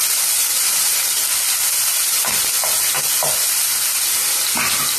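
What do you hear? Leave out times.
Ginger, green chillies and whole spices sizzling in hot coconut oil in a nonstick frying pan, stirred with a spatula that gives a few light scrapes and taps on the pan.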